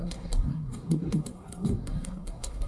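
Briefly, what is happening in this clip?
Wind rumbling on an action camera's microphone as a road bike descends, with rapid, irregular clicks and rattles over it.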